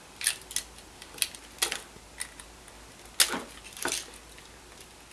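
IDC insertion tool pulling copper telephone extension wires out of the insulation-displacement terminals on a phone socket faceplate: a string of small, sharp plastic-and-metal clicks at uneven spacing, the two loudest a little past halfway.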